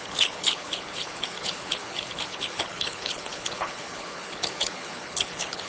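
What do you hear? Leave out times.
A ground squirrel nibbling a slice of cucumber: quick runs of small crisp crunches and clicks, coming in bursts with short pauses.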